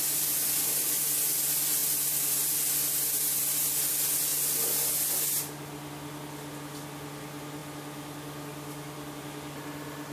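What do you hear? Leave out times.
Compressed-air spray guns hissing steadily as they mist a stone tile during chemical mirror-silvering.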